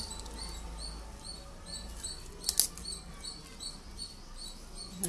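Scissors cutting into a large fish, with one sharp snip about three seconds in and another near the end. Behind it, a steady series of high chirps repeats about three times a second.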